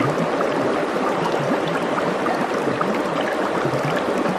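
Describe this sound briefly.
Steady sound of running water, like a babbling stream, with small crackles throughout.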